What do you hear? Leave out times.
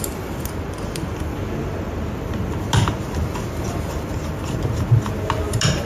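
Light metallic clicks and taps of a precision screwdriver and small screws working on a 3D printer's metal heat bed plate. The clicks are scattered and irregular.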